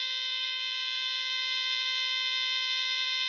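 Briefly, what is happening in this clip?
Square-D Earli-Gard EGD-1C ionization smoke detector's Edwards squealer horn sounding its alarm, set off by canned test smoke. It comes in suddenly a moment in as a loud, steady modulated DC squealer tone.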